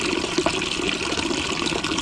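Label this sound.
fountain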